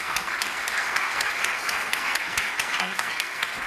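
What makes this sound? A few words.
audience applause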